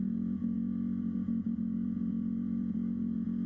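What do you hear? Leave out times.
Dirt bike engine running under constantly changing throttle, its pitch wandering up and down.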